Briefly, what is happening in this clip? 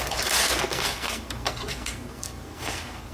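Packaging of a makeup brush set being handled and opened: rustling and crinkling in several short bursts.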